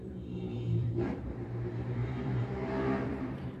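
A motor vehicle's engine hum, growing louder to a peak about three seconds in and then easing off.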